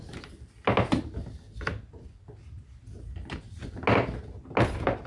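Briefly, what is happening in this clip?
Whirlpool dishwasher running its wash.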